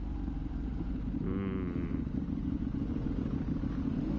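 Motorcycle engine running while riding through traffic, with low rumbling wind noise on the helmet microphone; the engine pitch climbs steadily over the last two seconds as the bike speeds up.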